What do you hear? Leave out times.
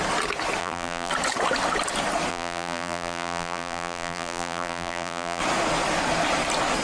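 Shallow stream flowing steadily over rocks, with scattered small splashes and clicks.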